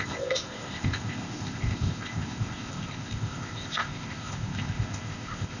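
Steady rain falling and splashing on wet ground, a continuous hiss, with a few faint short clicks and one sharp click about four seconds in.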